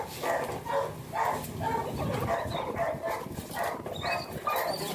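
A dog barking over and over, about two barks a second.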